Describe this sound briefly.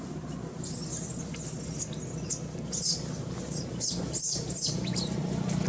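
Newborn long-tailed macaque squealing in a quick run of short, very high-pitched squeaks while its mother handles it roughly.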